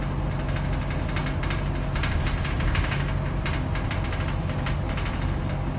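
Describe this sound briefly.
Interior sound of a Scania K310UB city bus: its rear-mounted 9-litre five-cylinder diesel runs with a steady low drone. Many light rattles and clicks from the cabin fittings run over it.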